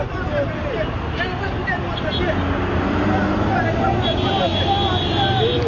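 Several people talking at once in the background, over a steady low rumble. A faint steady high tone joins about four seconds in and stops just before the end.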